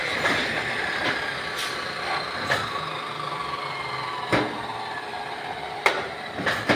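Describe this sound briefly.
Abrasive chop saw winding down after a cut, its whine slowly falling in pitch and fading, while steel pieces clank and knock as they are shifted in the saw's vise.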